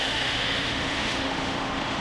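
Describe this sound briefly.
Outdoor site noise from a live camera feed.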